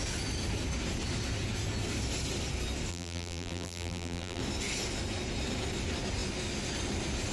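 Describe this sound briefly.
Container flat wagons of a long freight train rolling past: a steady loud rumble of steel wheels on the rails, with scattered sharp clacks as the wheels cross rail joints.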